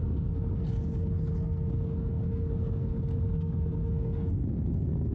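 Airliner cabin noise on the landing approach: a loud, steady rumble of jet engines and rushing air, with a steady hum that fades about four seconds in.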